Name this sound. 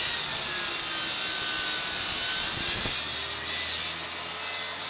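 table saw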